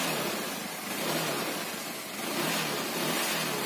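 Automatic scooter's engine and CVT running and revved up and down several times, with a new variator roller bowl and roller weights fitted to cure a rough juddering drive; it now runs far smoother.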